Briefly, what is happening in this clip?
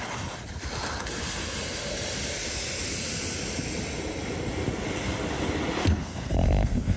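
Paper towel wiping wet stain off a wooden board: a faint, steady rubbing hiss.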